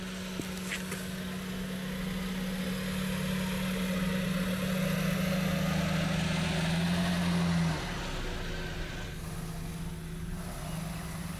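A motor vehicle's engine running nearby with a steady low hum, swelling over several seconds and dropping off abruptly about two-thirds of the way in.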